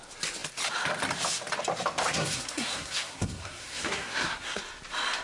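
Clattering and a run of wooden knocks as a barred wooden prison-cell door is unlocked and pulled open, the knocks coming thick and irregular from about half a second in.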